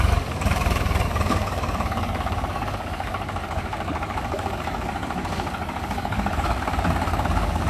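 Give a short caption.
Diesel tractor engine working under heavy load, as when pulling a trolley stuck in mud.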